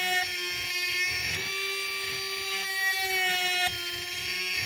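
Small 12 V brushed DC motor of a homemade mini drill press running with a steady high whine, its pitch dipping slightly a couple of times as the fine bit is fed into a wooden popsicle stick.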